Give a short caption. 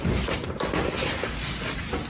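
Handling noise from a loaded moving cart: irregular knocks and clatter with some rustling of the bags piled in it.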